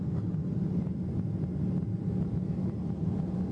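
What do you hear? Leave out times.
Cabin noise of a Boeing 777-300ER in its climb after takeoff, heard beside its GE90-115B engine: a steady low drone with a faint steady whine above it.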